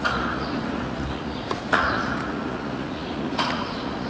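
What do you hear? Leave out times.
Steady outdoor street background noise with about five sharp taps or clicks scattered irregularly through it.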